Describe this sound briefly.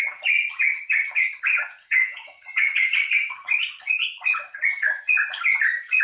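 Yellow-vented bulbul singing in bursts of fast, bubbling notes.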